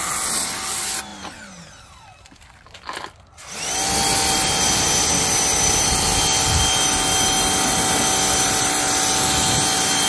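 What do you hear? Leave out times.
Craftsman 1900 pressure washer running and spraying water, first through a foam cannon and later through the rinse wand.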